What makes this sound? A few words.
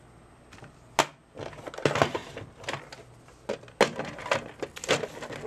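plastic parts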